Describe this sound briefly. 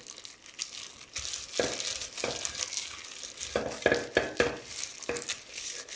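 A utensil stirring a cake mixture.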